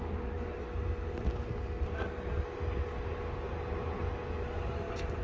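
Steady low rumble with a faint constant hum and a few faint clicks.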